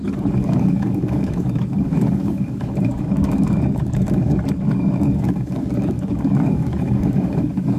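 An engine running steadily, getting louder about half a second in and then holding.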